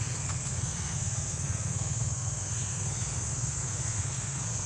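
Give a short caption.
Outdoor ambience: a steady high-pitched insect drone, a low rumble underneath, and a few short rising chirps from birds or small animals now and then.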